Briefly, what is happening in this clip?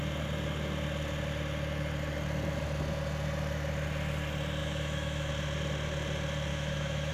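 Small vehicle's engine running at a steady pitch, loud and close, heard from inside the open passenger cab while riding along a road.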